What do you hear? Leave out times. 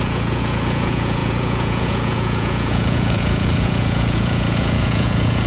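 Power tiller's small single-cylinder engine running steadily under load, driving a front-mounted garlic-stalk cutter through tough garlic stalks.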